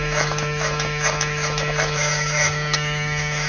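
Cordless electric hair clippers with a guard buzzing steadily as they cut up the back of the head, with light crackling from the hair being cut.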